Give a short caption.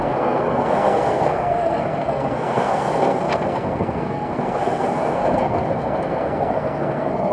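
Rental go-kart engines running in the pits, a loud, steady mechanical rattle.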